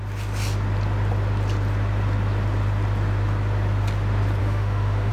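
A steady low hum with an even rushing hiss over it, unchanging throughout.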